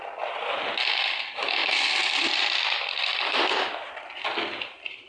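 Dry cat food poured from a bag into a plastic bowl: a dense rattle of kibble pellets hitting the bowl and each other. It swells to its loudest around the middle and tails off near the end.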